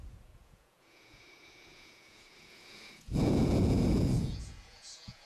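A person's breath on a live microphone: one loud, rushing exhalation about three seconds in, lasting about a second and fading out.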